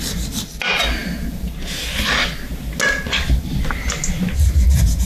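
Chef's knife slicing the skin off a lemon on a wooden chopping board, soft scraping cuts with a few sharp taps of the blade on the board.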